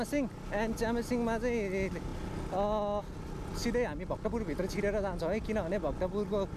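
A man's voice speaking or half-singing over the steady low rumble of a motorcycle under way, with wind noise.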